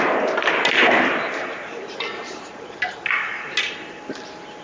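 Sharp clacks of billiard balls striking each other, a loud one about a second in and several fainter ones later, each ringing out briefly in the hall's echo.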